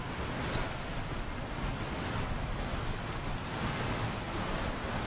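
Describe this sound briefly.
Steady rushing and splashing of a two-tiered fountain's many water jets falling into its basin.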